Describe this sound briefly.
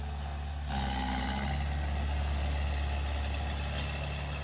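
Heavy-vehicle engine sound running steadily.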